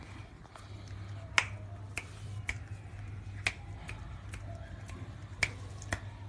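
Sharp, short clicks at irregular intervals, about a dozen, loudest about one and a half, three and a half and five and a half seconds in, over a low steady hum.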